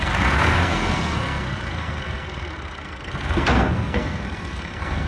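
New Holland Ghazi tractor's diesel engine running while its hydraulic trolley tips a load of sand, louder in the first couple of seconds. One sharp bang sounds a little over three and a half seconds in.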